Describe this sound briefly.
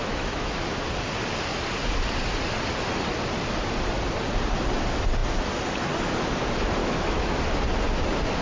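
Steady seaside wind rushing over the microphone.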